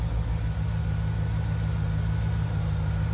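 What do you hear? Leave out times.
1996 Chevrolet Corvette LT4 5.7-litre V8 idling steadily, heard close up in the engine bay.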